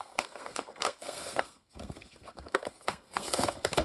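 Plastic blister bubble being pried and torn off an action figure's cardboard backing card: irregular crinkling and tearing with many sharp snaps.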